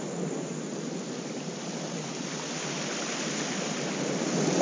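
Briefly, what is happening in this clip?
Small waves breaking and washing up a shingle beach, with wind on the microphone.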